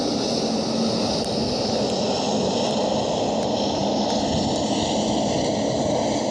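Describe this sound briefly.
Jet engines of a Boeing 777-300ER, twin GE90-115B turbofans, making a steady rumble as the airliner rolls out along the runway just after landing.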